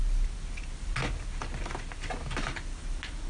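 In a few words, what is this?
clicks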